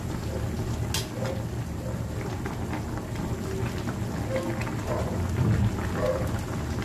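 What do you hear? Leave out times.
Pot of chicken tinola soup boiling at a rolling boil, a steady bubbling hiss.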